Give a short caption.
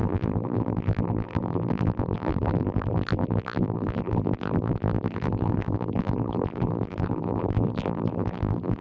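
Bicycle ridden over a bumpy grass cyclocross course, heard through a bike-mounted action camera: a loud, steady rumble of tyres and wind broken by constant rattling knocks as the bike and camera mount jolt over the ground.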